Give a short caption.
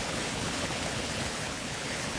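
Water running and dripping at a karst spring under a rock overhang.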